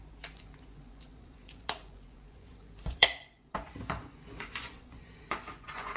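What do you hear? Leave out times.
A metal spoon clinking and scraping against a cooking pot while cooked food is dished out of it into a plastic container.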